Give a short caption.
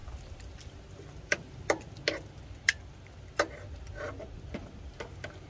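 Stainless steel tongs and a spatula clicking and scraping against a metal baking pan of steaks in marinade.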